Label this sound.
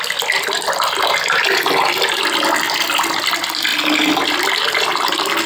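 running water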